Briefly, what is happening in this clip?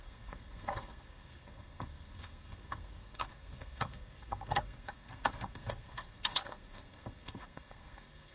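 Sharp plastic clicks and knocks from the detachable faceplate of a Jameson JS-8400 car stereo being fitted onto the head unit and pressed home. The clicks come irregularly.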